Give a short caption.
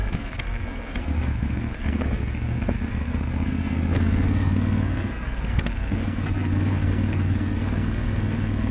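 Moto Guzzi Stelvio NTX's V-twin engine running steadily at low speed on a gravel track, heard from the rider's helmet.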